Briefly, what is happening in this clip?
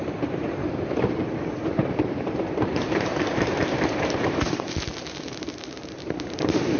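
Dense, continuous fireworks and firecrackers going off all around: a steady rattle of overlapping bangs and crackling. Several louder single reports stand out through it.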